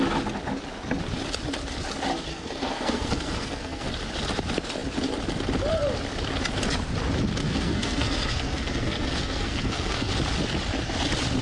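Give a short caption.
Mountain bike riding down a dirt trail: steady tyre and rolling noise with frequent clicks and rattles from the bike over bumps, and wind buffeting the microphone.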